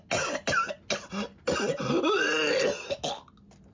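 A man coughing and clearing his throat in a quick run of short hacks, then a longer drawn-out vocal sound with wavering pitch about halfway through. The sound cuts off suddenly just before the end.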